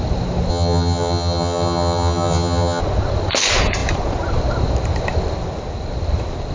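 One shot from a Huben K1 PCP air rifle, a single short, sharp crack about three seconds in, followed by a few faint ticks.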